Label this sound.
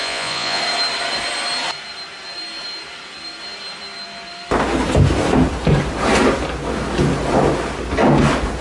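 vacuum cleaner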